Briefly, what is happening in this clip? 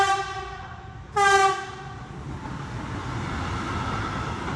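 A freight train's locomotive sounds two horn blasts.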